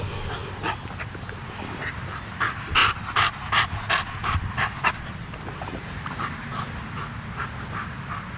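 American Bully puppy panting hard close to the microphone. There is a quick run of loud pants, about three a second, midway through, then fainter panting.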